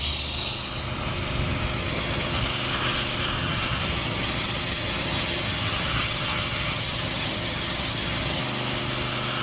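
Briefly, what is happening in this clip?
Sandblaster blasting two-pack paint off an aluminium boat hull: a steady, loud hiss of air and grit. Its sound changes abruptly a few times.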